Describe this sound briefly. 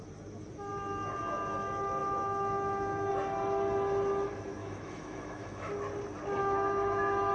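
Indian Railways WAP-4 electric locomotive's horn, several tones sounding together as the train approaches.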